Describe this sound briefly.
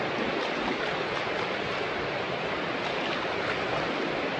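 Steady rush of the North Fork of the Virgin River flowing through the canyon.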